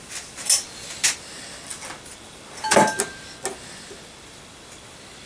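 A few light clicks and taps, then one louder short metallic clink with a brief ring about two and a half seconds in: a small metal bowl being handled as folded paper name slips are emptied out of it.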